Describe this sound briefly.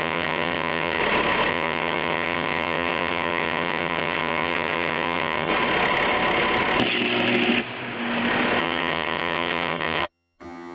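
High-voltage power line arcing.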